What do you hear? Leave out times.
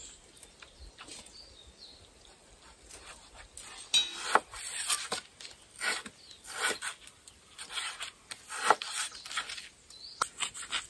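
Kitchen knife cutting raw wild boar meat into cubes on a cutting board.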